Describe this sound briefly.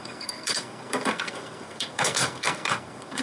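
Washed glasses, cups and plates being set down on a metal dish shelf and drying rack: irregular clinks and knocks of glass and ceramic on metal, with a few longer stretches of clattering.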